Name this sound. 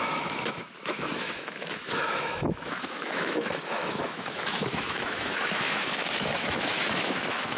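branches rustling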